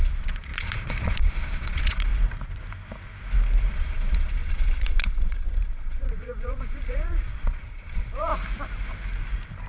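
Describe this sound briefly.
A downhill mountain bike ridden fast down a wet dirt trail, heard from a helmet camera: a steady low wind rumble on the microphone, with tyre noise on the dirt and scattered rattles and clicks from the bike.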